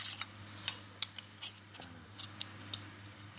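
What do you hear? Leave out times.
Steel electric-planer blade clicking and clinking against its sharpening jig as it is handled and fitted into the jig's clamp: a string of irregular sharp metallic clicks over a steady low hum.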